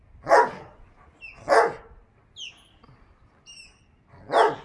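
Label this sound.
dog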